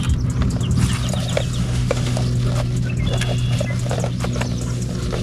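Dog panting close by in short, repeated breaths, over a steady low hum.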